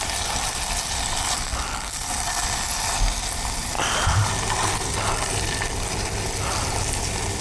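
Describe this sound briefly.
Bacon sizzling steadily in a non-stick frying pan over a Trangia 25 methylated-spirit burner. A few short knocks and scrapes come over it.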